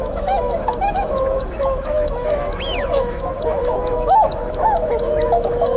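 Experimental soundscape recording: a steady held tone with many short warbling, chirp-like glides over it, some sweeping up high, and faint ticking.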